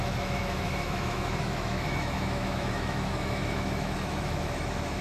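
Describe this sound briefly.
Self-propelled forage harvester and John Deere tractor running steadily together while chopping maize into a trailer alongside, a continuous engine drone with a steady higher hum over it.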